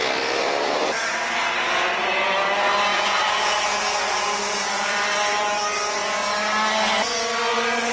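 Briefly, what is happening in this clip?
Formula TKM racing kart two-stroke engines running on track, their pitch rising and falling repeatedly as they accelerate and lift off.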